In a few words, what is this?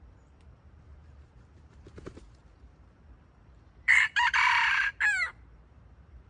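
rooster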